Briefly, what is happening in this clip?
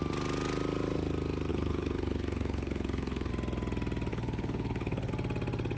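Kubota ZT155 single-cylinder diesel engine running.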